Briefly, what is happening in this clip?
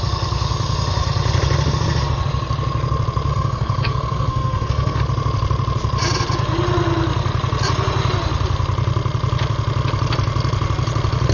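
Tractor engine running steadily.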